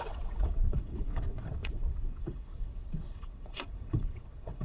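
Ambience on the deck of a bass boat on a lake: a steady low rumble with scattered clicks and knocks. The sharpest click comes nearly four seconds in.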